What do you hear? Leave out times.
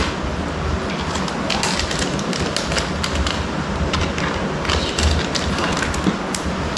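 Light, irregular clicks and taps of small tools and drone parts being handled on a workbench.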